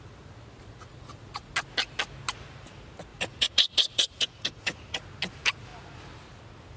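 Baby macaque giving a rapid run of short, high squeaks, about four a second, loudest in the middle and stopping about five and a half seconds in.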